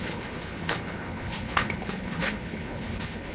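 A paper banknote rustling and crinkling as it is woven between bass guitar strings, with a few sharp crackles and ticks of handling over a faint steady low hum.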